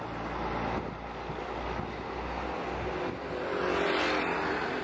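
Low diesel rumble of a large Hino coach pulling into a bus terminal. About four seconds in, a motor scooter passes close by, its engine and tyre noise swelling to the loudest point and then fading.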